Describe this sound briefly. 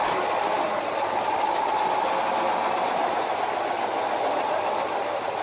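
A truck engine idling with a steady, even clatter while men talk over it.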